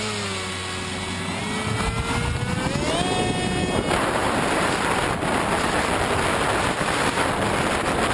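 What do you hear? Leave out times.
Onboard sound of an RC model airplane.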